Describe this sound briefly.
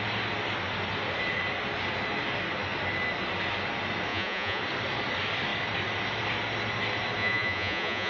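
Laser cutting machinery running: a steady, loud, even rushing noise with a thin high whine.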